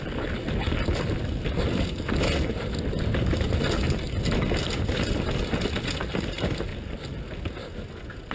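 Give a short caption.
Downhill mountain bike descending a rough dirt trail, heard from a helmet-mounted camera: a continuous rush of wind on the microphone mixed with knobby tyres on dirt and roots and frequent rattles and knocks from the bike.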